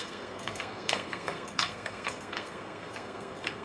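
Scattered light plastic clicks and taps as a plastic bottle and the hand chopper's lid are handled on a kitchen counter, with one louder knock near the end.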